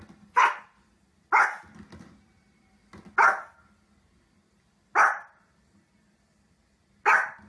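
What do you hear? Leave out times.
A small dog barking.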